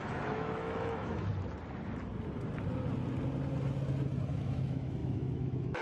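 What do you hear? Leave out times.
Drift cars' engines revved hard, the pitch sweeping up and down again and again, over tire squeal and skidding as the cars slide.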